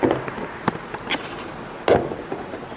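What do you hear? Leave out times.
Scattered clicks and light knocks of hands handling a plastic turntable chassis and its cueing mechanism.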